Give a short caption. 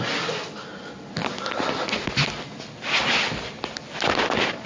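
A puppy moving about on a tiled floor: scuffling and rustling with a run of sharp clicks and knocks.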